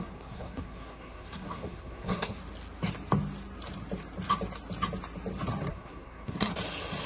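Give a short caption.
A steel ladle scraping and clicking against a metal kadai while stirring thick onion-tomato masala with dry spices.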